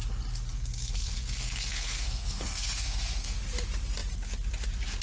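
A hand spray bottle squirting water, several hissing sprays with sharp trigger clicks, over a steady low hum. A louder click comes near the end.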